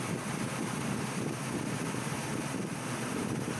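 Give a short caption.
Car engine revving and easing off as it is driven hard through an autocross cone course.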